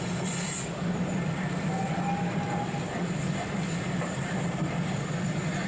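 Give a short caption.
N gauge model train running on an exhibition layout.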